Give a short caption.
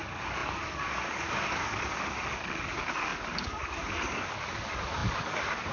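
Steady rushing noise of wind over a phone's microphone outdoors.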